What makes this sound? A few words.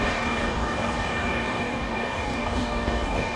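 passenger train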